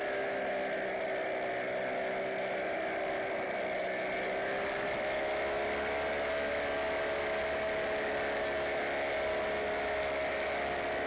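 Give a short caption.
Paramotor engine running steadily in flight.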